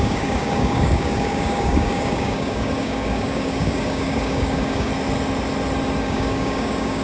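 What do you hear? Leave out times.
Claas combine harvester's engine running with a steady drone and a held whine over it.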